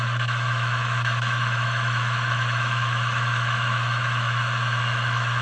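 Electric motor of a vintage Sioux valve grinding machine running steadily with a low hum and whir, just after being spun into life by hand. The motor is too weak to start on its own, which the owner puts down to the motor itself or its start capacitor.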